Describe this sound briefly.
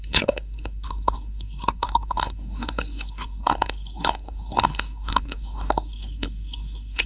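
Close-miked biting and chewing of a hard, dry block.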